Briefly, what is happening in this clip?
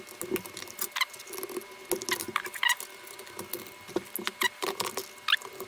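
Irregular small clicks, taps and rattles of plastic and sheet metal as a Dell OptiPlex 9020 small-form-factor desktop is put back together by hand, with parts such as a memory module and the drive cage being fitted into the case.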